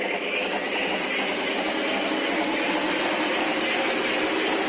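Three-rail O-gauge model freight cars rolling past on metal track: a steady rolling rumble with faint repeated clicks.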